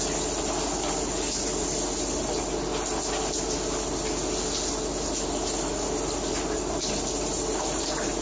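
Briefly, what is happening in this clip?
A shower running: a steady spray of water with scattered small splashes and drips.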